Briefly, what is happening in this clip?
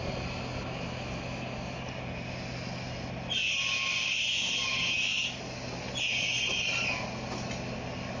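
Heavy diesel engine running steadily, broken by two loud hisses of released air.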